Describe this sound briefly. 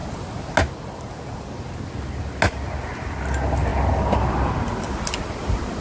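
SOG Tech Bowie knife chopping into wood.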